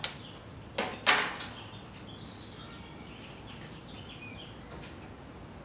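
A quick run of sharp plastic clicks and taps, then two louder snaps about half a second in, as a small plastic cup of garlic sauce and utensils are handled on a table.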